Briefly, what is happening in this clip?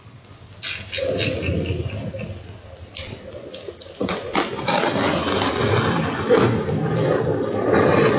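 Snap-off utility knife cutting through packing tape and cardboard on a parcel: a long, scraping cut broken by a few sharp knocks.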